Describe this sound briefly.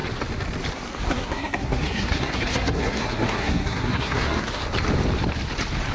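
Wind rumbling over a helmet or bike camera's microphone during a mountain bike descent of a wet trail, with constant tyre noise and frequent knocks and rattles of the bike over rough ground.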